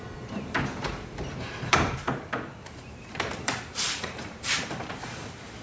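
Soft footsteps and small knocks and clicks of a person moving about a quiet room, about one a second, with a rustle of fabric as a garment is handled around three and a half to four and a half seconds in.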